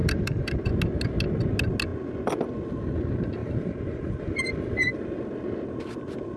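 Steel hand tools clinking and knocking against a cast-iron bench vise and a bent steel blade: a quick even run of about a dozen sharp metallic ticks, a heavier knock, then two short ringing clinks. Under them a steady low rumble.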